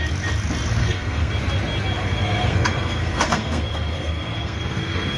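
Steady low rumble of idling engines, with a few short knocks about halfway and near the end and a thin high steady tone from about halfway on.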